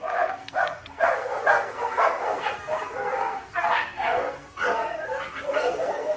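Many shelter dogs barking in their kennel runs, short overlapping barks and yips one after another without a break, with a short rising whine near the end.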